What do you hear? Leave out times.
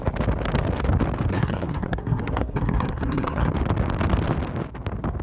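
Wind buffeting the microphone over the rumble of a vehicle on a rough gravel road.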